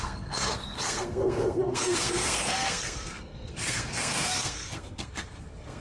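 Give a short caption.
Losi Mini-T 2.0 brushless 1/18 RC stadium truck driving through long grass and uneven dirt. Its electric motor whines in irregular bursts as the throttle is worked, with short rising sweeps as it speeds up. The tyres and chassis swish through the grass.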